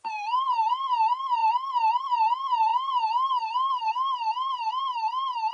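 WB1400 carrier control point sounding a warbling alarm tone, the attack warning of the four-minute warning. It starts with a click and comes in about a second later, a steady pitch rising and falling about two and a half times a second.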